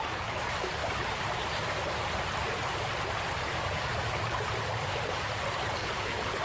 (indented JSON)
{
  "title": "種瓜坑溪, 成功里 - Small streams",
  "date": "2016-04-20 15:03:00",
  "description": "Stream\nZoom H2n MS+XY",
  "latitude": "23.96",
  "longitude": "120.89",
  "altitude": "454",
  "timezone": "Asia/Taipei"
}